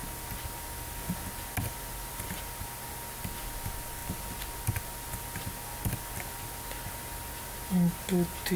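A few sharp, separate computer-mouse clicks, the loudest about one and a half seconds in and another about five and a half seconds in, over a faint steady electrical hum. Near the end come a couple of short hummed voice sounds.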